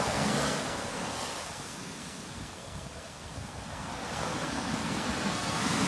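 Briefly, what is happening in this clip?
Large North Sea waves breaking and rushing up the beach in three swelling surges, with wind buffeting the microphone.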